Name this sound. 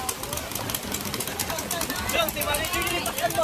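boat engine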